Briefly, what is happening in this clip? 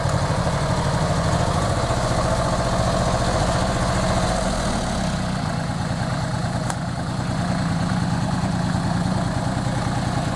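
Engine of a small MT8 compact tractor running as the tractor drives slowly toward the microphone, growing louder as it comes closer.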